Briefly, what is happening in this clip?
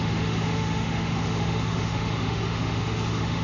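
Mobile wood crusher running under load, a steady machine drone as it blows crushed wood out of its discharge chute.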